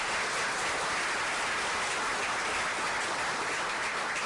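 Audience applauding, steady and full, thinning out near the end.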